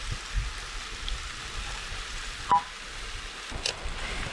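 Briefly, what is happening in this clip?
Cooking over an open fire.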